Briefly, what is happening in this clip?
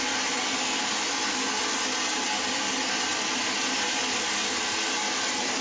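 Vapor blasting gun spraying wet abrasive slurry onto a motorcycle carburetor's brass throttle flap inside a blast cabinet.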